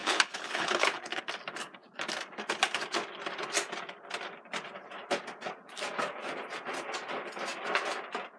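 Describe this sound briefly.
Small plastic Ranger Key toys and their plastic packaging tray being handled: a quick, irregular run of light plastic clicks and clatters.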